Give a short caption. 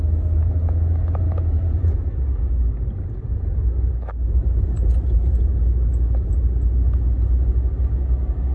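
Toyota Carina driving, heard from inside the cabin: a steady low engine and road rumble.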